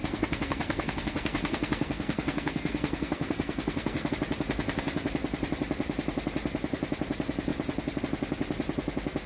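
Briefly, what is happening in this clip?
Helicopter rotor chop and turbine engine heard from inside the cabin.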